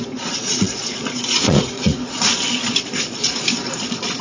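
Plastic kitchen trash bag rustling and crinkling as it is wrapped over the rim of a tall kitchen trash can, with a single sharp thump about one and a half seconds in.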